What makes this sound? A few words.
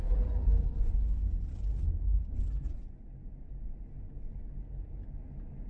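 car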